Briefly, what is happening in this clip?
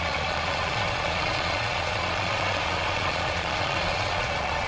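Engine of a homemade hydraulic backhoe running steadily while the backhoe digs and dumps soil, its pitch dipping slightly now and then.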